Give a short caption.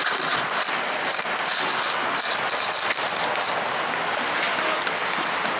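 Insects trilling steadily in the background, a constant high-pitched sound.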